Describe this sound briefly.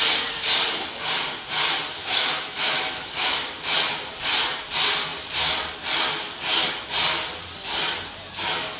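Puffing Billy's NA-class 2-6-2T steam tank locomotive 6A chuffing at walking pace.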